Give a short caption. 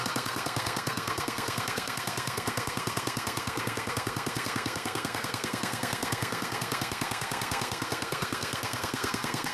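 Single-cylinder engine of a vintage Gravely walk-behind tractor running steadily under way, giving a rapid, even chatter of exhaust beats.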